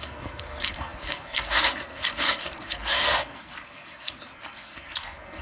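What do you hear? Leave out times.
Close-up eating sounds: wooden chopsticks clicking and scraping against a ceramic rice bowl, with mouthfuls of rice being shovelled in and chewed.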